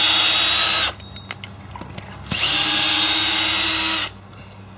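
Cordless drill run in reverse in two steady bursts, unscrewing a large plastic screw-in ground peg from the soil: the first run stops about a second in, and the second starts about two and a half seconds in and stops a little after four seconds.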